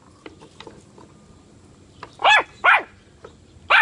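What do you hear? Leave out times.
Yorkshire terrier puppy barking in short, high-pitched yaps that come in quick runs of two to four with pauses between, about twenty in all.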